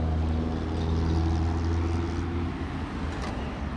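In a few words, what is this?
traffic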